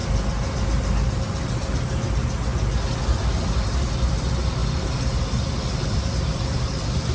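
Steady low background rumble with a faint constant hum, unchanging throughout.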